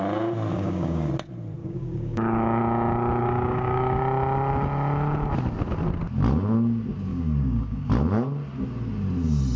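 Car engines revving through their exhausts in a string of short clips: free revs rising and falling, a stretch held at a steady, slowly climbing pitch, then a run of quick rev blips, ending in a short hiss.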